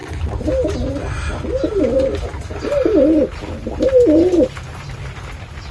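Tippler pigeons cooing: four coos about a second apart, each wavering up and down in pitch, stopping about two-thirds of the way through.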